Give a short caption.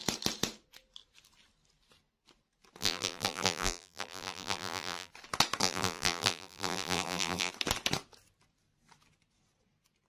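Plastic candy packaging crinkling and tearing as a novelty lollipop's wrapper and label are peeled off and its plastic egg case is handled, in several dense bursts.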